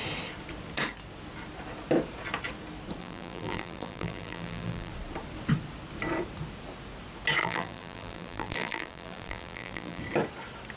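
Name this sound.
hand tools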